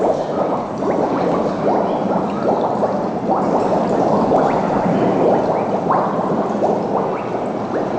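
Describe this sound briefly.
Mud Muse, a large metal tank of bentonite clay mixed with water, bubbling and gurgling as air is released through the mud. It makes a steady thick bubbling with many small pops. The air bursts respond to the sound levels of the bubbling itself.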